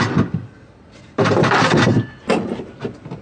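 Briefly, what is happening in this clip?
Knocks, scrapes and rustles of someone moving about and handling things in a sailboat's companionway.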